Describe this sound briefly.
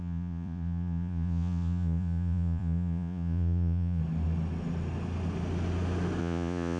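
A CrossCountry Voyager diesel multiple unit arriving at the platform.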